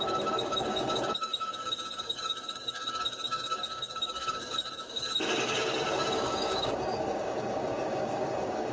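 Tapping-size twist drill, driven by a milling machine's horizontal head, cutting a stay hole through duplex stainless steel plate, over the steady running of the machine. The cut gives a high-pitched whine that stops about six and a half seconds in, leaving the machine running.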